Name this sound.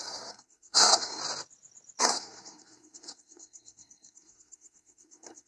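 model plane motor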